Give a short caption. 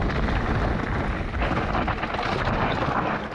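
Enduro mountain bike descending a dirt and stone singletrack, heard from a camera on the bike or rider: a steady rough rumble and rattle from the tyres and bike over the ground, broken by a handful of sharp knocks.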